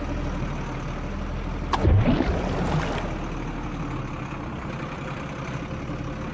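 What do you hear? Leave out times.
Steady engine running sound, like a truck idling.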